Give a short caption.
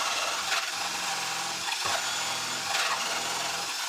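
Cordless drill turning a hole saw through a thick wooden board wall, running steadily under load with uneven catches as the teeth bite. It starts abruptly.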